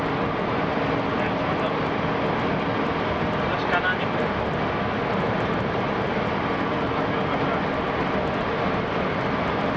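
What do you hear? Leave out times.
Bus engine and road noise heard from inside the cab while driving at a steady pace, with a low hum that comes and goes.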